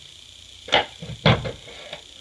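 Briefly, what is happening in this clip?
Crescent wrench clicking and knocking against a bathroom faucet's valve-stem nut in irregular short strokes, as it is refitted on the nut and turned to tighten it down.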